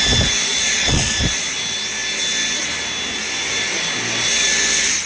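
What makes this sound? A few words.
vacuum cleaner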